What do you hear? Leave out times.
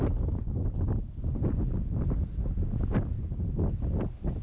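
Strong wind buffeting the camera microphone in irregular, heavy gusts.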